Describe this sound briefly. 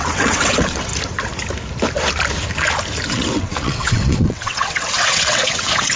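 Water sloshing and splashing irregularly as a person wades through shallow muddy creek water.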